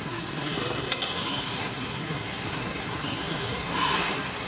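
Steady low rumble of street traffic noise, with a sharp clink about a second in and a short pitched sound a little before the end.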